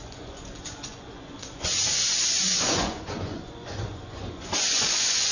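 Two loud blasts of hissing air, each about a second long and starting suddenly, the second about three seconds after the first: pressurised air or fog jets of the kind fired as scare effects in a haunted-house attraction.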